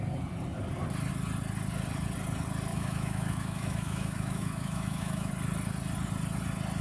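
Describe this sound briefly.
Electric commuter train moving through a station.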